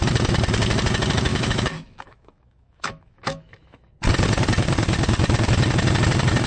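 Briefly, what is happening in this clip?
Harbor Freight pneumatic impact wrench hammering on a bulldozer track-roller mounting bolt, in three bursts.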